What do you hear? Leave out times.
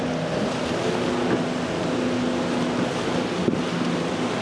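Mercury outboard motor running hard as a small boat crosses rough inlet waves, its engine note stepping up and down as the throttle is worked, over the rush of spray and surf.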